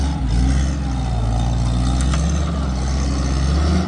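Vintage jeep engine running at low revs with a steady low rumble while climbing a dirt track.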